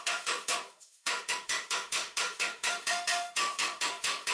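Chipping hammer rapidly striking slag off fresh stick-weld beads on a steel snowmobile ski's wear bar: sharp metallic taps, about six a second, with the steel ringing, broken by a short pause about a second in.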